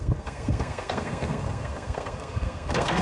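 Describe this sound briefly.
A Dodge Neon plow car working through wet, heavy snow with its homebuilt blade: an uneven rumble with scattered knocks and clunks.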